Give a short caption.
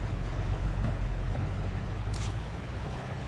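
A boat's outboard motor running while underway, with wind buffeting the microphone and water rushing past.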